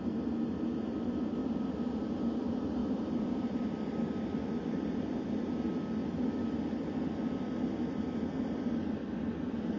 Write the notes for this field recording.
huge antenna station in the Rauenstein forest, near Stadt Wehlen, sound of ventilation and other humming, (Sony PCM D50, Primo EM172)